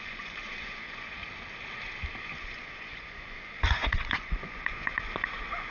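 Sea water lapping with a soft, steady hiss of small surf, then from about four seconds in a quick run of sharp splashes and slaps of water close by.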